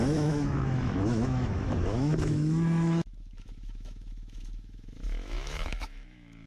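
Dirt bike engine revving up and down loudly, its pitch rising and falling with the throttle. A cut about three seconds in brings a quieter dirt bike engine, which revs up sharply near the end.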